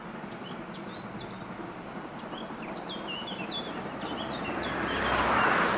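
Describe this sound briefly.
Steam locomotive hauling a train approaching along the line, its running noise growing steadily louder, with birds chirping.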